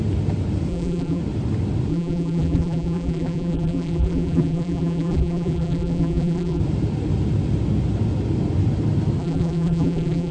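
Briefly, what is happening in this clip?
Airliner cabin noise during landing: a steady low rumble.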